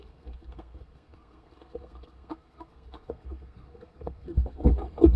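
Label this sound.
boat handling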